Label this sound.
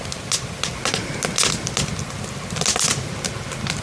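clicks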